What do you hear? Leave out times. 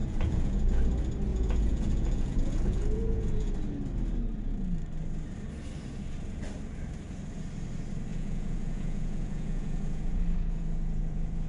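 Anadolu Isuzu Citibus city bus heard from inside the cabin while driving.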